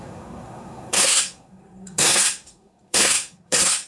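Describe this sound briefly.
Gas blowback airsoft pistol (Tokyo Marui Hi-Capa Xtreme .45) running on propane from a Pro-Win magazine, fired shot by shot.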